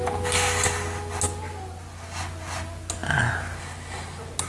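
Computer mouse buttons clicked a few times: faint sharp clicks, two close together about a second in and one near the end.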